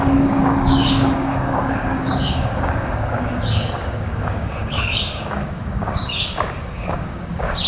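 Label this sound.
bird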